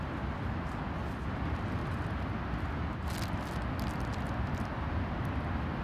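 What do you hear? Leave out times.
Steady outdoor background noise, with a few brief rustles and scrapes in dry grass and leaves.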